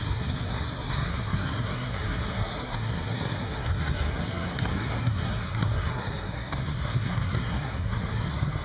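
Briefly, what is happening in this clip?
Basketball game on a hardwood gym floor: balls bouncing, footsteps running and short high sneaker squeaks, echoing in a large gym hall.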